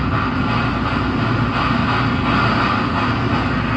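Ghost-hunting spirit box scanning through radio frequencies: steady static chopped into rapid short fragments.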